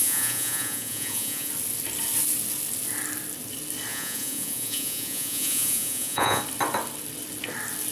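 Boiled eggs sizzling gently in hot coconut oil with turmeric and chili powder in a non-stick pan, a steady crackling hiss. Near the end a couple of sharp knocks come from the pan.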